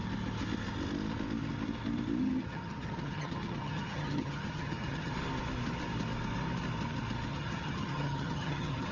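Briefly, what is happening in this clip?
Dirt bike engine running at trail speed, its revs rising and falling again and again with the throttle.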